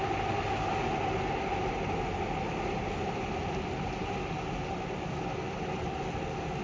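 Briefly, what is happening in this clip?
Twin-turboprop engines of a small high-wing airliner droning through the cabin, with a steady low propeller hum.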